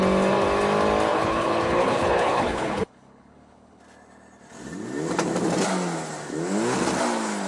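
Modified 2003 Mitsubishi Lancer engine pulling hard under acceleration, heard from inside the cabin, its pitch climbing steadily for about three seconds. After a sudden cut and a brief lull, the engine is revved twice through its large single exhaust tip, each rev rising and falling.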